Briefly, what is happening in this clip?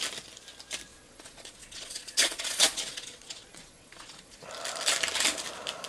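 Plastic-foil trading card pack wrappers being torn open and crinkled.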